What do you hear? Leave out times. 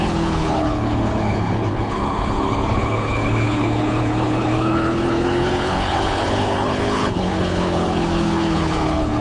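A pro stock race car's V8 engine at racing speed, heard from inside the cockpit. Its note climbs along each straightaway and drops back going into the turns, again and again over the laps.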